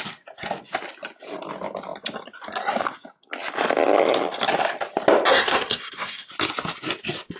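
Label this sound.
card box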